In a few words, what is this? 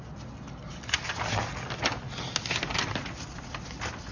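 paper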